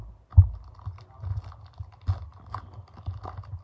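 A stack of trading cards set down on a wooden table with a couple of dull knocks, then a card-pack wrapper crinkling and tearing open in many small crackles and ticks.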